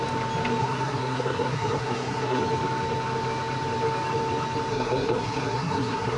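Wanhao Duplicator 4X 3D printer running a print: its stepper motors whine in tones that come and go as the build plate and print head move, over a steady high-pitched tone and a low hum.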